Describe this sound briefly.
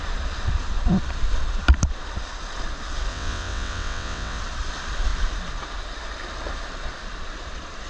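Rushing river water with a steady low rumble underneath, as from a packraft on the river.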